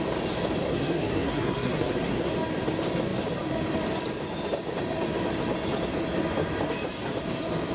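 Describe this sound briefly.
Loaded or empty coal gondola cars of a long freight train rolling past, with a steady rumble and clatter of steel wheels on rail.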